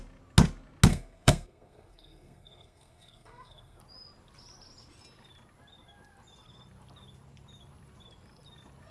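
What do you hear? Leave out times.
Cleaver striking chicken breast on a wooden chopping board in quick bursts.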